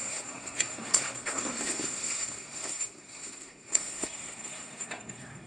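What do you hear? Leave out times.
Lift car running between floors.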